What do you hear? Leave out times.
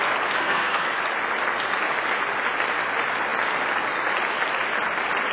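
Concert audience applauding.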